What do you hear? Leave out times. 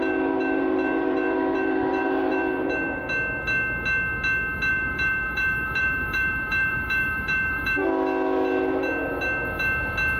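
Railroad grade crossing bell ringing steadily in rapid strokes, while the horn of the approaching BNSF train's lead locomotive, a GE Tier 4 Evolution-series unit, sounds two long blasts and one short one.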